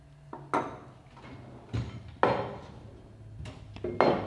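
Steel special tools being handled and set down on a wooden workbench: about five separate knocks and clinks of metal on wood and metal.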